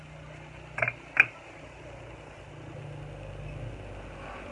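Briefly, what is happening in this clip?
Fired clay bricks clacking against each other as they are set down by hand on a stack.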